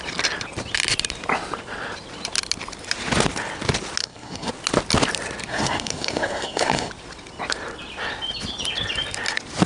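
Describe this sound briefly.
A green, leafy branch twisted round and round by hand, its wood fibres cracking and snapping in sharp, irregular clicks as they break lengthways to make the branch pliable as a rope. The leaves rustle softly under the hands in between.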